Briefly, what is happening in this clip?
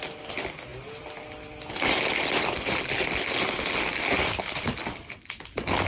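Plastic packaging crinkling as it is handled, in bursts.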